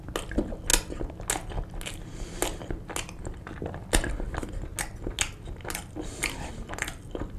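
Close-miked eating of a sausage: biting and chewing, with many sharp, wet mouth clicks and smacks at an irregular pace.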